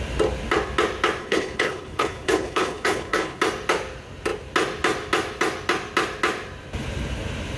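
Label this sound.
hammer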